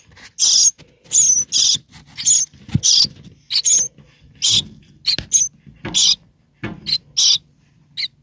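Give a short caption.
Nestlings begging.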